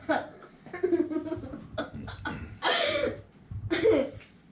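Laughing in several short bursts, with a sharp knock near the end.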